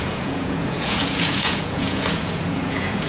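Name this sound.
plastic wrap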